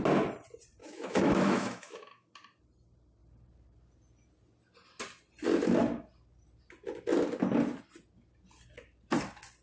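A plastic booster seat being handled and shifted on a wooden chair while its strap is worked: short bursts of rubbing, scraping and knocking, broken by a quiet gap of about three seconds near the middle.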